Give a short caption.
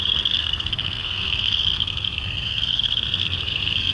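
A dense chorus of frogs calling: a continuous high trilling that swells and fades in overlapping waves, over a low steady rumble.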